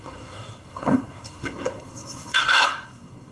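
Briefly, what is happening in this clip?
Glass spice jar and small porcelain bowls clinking and knocking on a granite worktop: a couple of short knocks.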